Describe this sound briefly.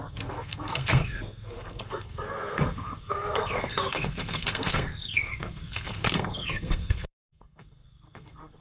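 Chickens clucking and calling.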